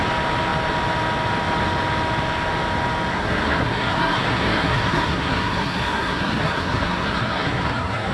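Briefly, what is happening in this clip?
Electric brushless motor and propeller of a Bixler RC plane, heard from the plane's own camera.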